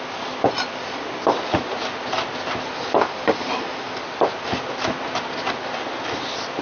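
Chef's knife chopping vegetables on a cutting board: a few sharp, unevenly spaced knocks of the blade on the board, with fainter taps in the last few seconds.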